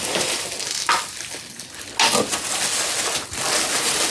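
Plastic bubble wrap crinkling and rustling as a wrapped item is lifted out of a box and handled, with sharp crackles about one and two seconds in.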